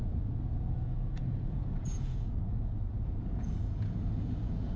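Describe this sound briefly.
Subaru Legacy's 2.0-litre turbocharged flat-four engine heard from inside the cabin under hard track driving, its pitch falling and rising with throttle and gear changes, over steady road and tyre noise. A few brief sharp noises cut in now and then.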